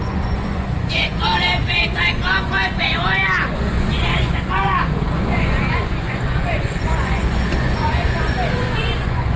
New Taipei City, Taiwan - Traditional markets